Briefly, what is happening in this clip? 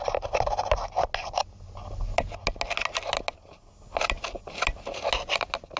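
Rapid clicking and clattering of tools and parts being handled, in three bursts with short pauses between.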